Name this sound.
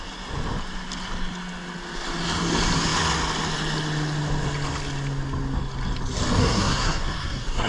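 surf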